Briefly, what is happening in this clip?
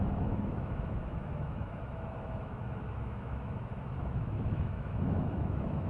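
Steady low rumble from a Boeing 777-300ER airliner and its tow tug during pushback.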